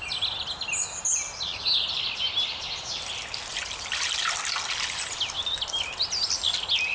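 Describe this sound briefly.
Small birds chirping and singing in the background.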